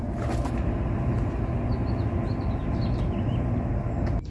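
Outdoor ambience: a steady low rumble of distant traffic with a few faint bird chirps in the middle, and a short click near the end.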